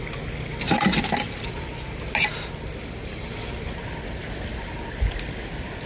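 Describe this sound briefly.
A few sharp clinks and scrapes of a metal spoon and meat against the side of a metal cooking pot.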